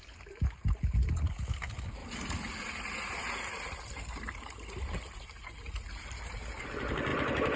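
Irregular low thumps, then a soft bubbling hiss of cane juice boiling in an open pan. About seven seconds in, the stationary engine driving a sugar-cane mill comes in, loud and steady with a fast even beat.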